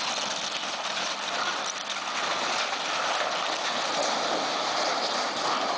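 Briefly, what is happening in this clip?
A tall timber-and-sheet-metal structure collapsing.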